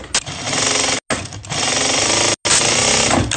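Industrial sewing machine stitching fabric, running in three short stretches with brief stops between. A sharp click comes at the start and a louder one about two and a half seconds in.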